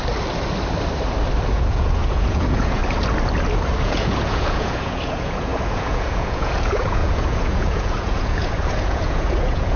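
Wind rumbling on the microphone over the rush of the sea, swelling and easing, with a few faint ticks.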